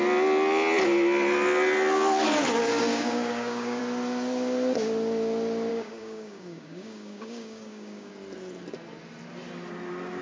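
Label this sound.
race car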